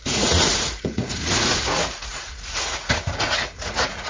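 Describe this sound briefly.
Thin plastic wrapping crinkling and rustling in irregular bursts as it is handled and pulled off a round lamp, with some brushing against cardboard.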